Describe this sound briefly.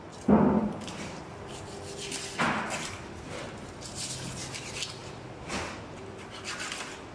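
A large knife cutting the fins off a whole tuna on a cutting board: scattered short scrapes and knocks of blade on fish and board.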